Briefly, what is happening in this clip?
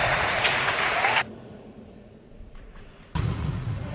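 Indoor volleyball rally: the ball being struck and players shouting, echoing in a gym hall.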